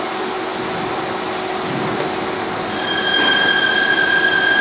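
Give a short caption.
A steady workshop hum and hiss.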